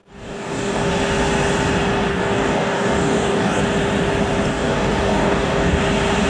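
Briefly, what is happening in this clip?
Airport apron ambience: a steady rush of distant aircraft and ground-vehicle noise with a constant whine.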